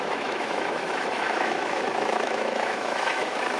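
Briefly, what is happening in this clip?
Eurocopter EC135 air-ambulance helicopter lifting off from a hover and climbing away: a steady rush of rotor and turbine noise with a thin high whine on top, swelling and easing slightly as it climbs overhead.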